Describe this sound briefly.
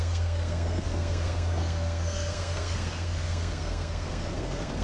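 Steady low drone of a sailing catamaran underway in heavy seas, heard inside its cabin, with an even rush of water and wind around the hull.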